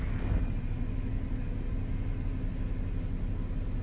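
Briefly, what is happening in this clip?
Engine idling: a steady low hum over an even rumble.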